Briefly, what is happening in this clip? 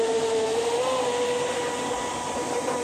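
Radio-controlled speedboat's motor running at speed with a high whine, over the hiss of its hull on the water.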